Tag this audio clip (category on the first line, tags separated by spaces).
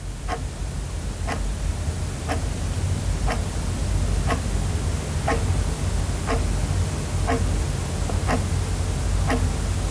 Sound effects > Objects / House appliances
ambience clock clockwork ticking tick-tock tic-tac time timepiece wall-clock